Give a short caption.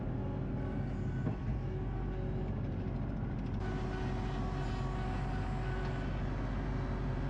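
Skid steer's engine running steadily under load as the machine is driven and its bucket worked, heard from inside the operator's cage.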